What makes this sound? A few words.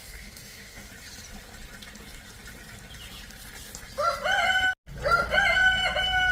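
rooster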